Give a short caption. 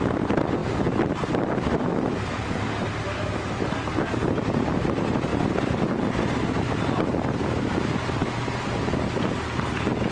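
Wind buffeting the microphone of a moving camera, over a steady low engine hum.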